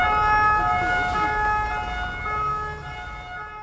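Police car siren sounding in steady tones that change pitch step by step, fading away toward the end.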